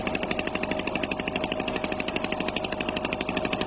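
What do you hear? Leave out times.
Motorboat engine running steadily as the boat moves along.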